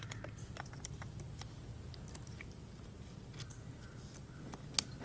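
Small metallic clicks and scrapes of a steel snap ring being worked into its groove on a Delphi CVC6 AC compressor clutch with fingers and a small tool, with two sharper clicks near the end.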